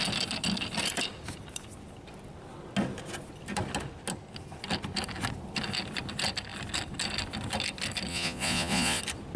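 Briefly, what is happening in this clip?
Screwdriver backing out small screws from a laser printer's main board and sheet-metal frame. Fast clicking and scraping comes in four spells with short pauses between them, with a few handling knocks.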